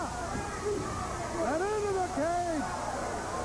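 Drawn-out calls from a high-pitched voice, each rising then falling in pitch over about half a second: one at the very start and two more around the middle, over steady tape hiss.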